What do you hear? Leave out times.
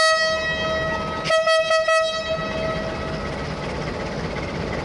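Diesel locomotive horn, two long single-note blasts as a Romanian LDE2100 (060-DA) Sulzer diesel-electric approaches.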